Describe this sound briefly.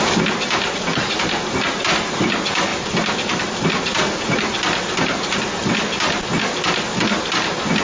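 Bremshe motorized treadmill running with a steady motor hum.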